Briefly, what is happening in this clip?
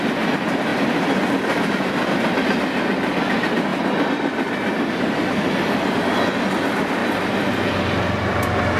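Freight cars of a mixed freight train (hopper and tank cars) rolling past at speed, steel wheels clattering over the rail joints.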